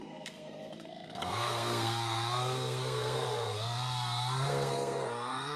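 A chainsaw gets loud about a second in and runs under load, its engine pitch sagging and recovering over and over as it cuts through palm wood.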